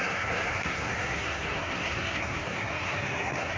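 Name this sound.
stream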